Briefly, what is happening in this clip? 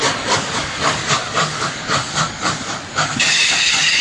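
Polish 2-10-0 freight steam locomotive working slowly with its cylinder drain cocks open: quick, even chuffs of exhaust with steam hiss, fading away.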